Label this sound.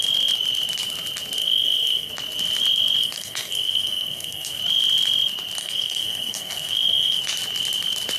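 fire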